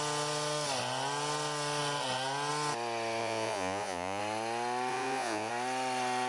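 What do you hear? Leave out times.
New West 070 two-stroke chainsaw on a Stihl bar, ripping lengthwise along a log at full throttle under heavy load.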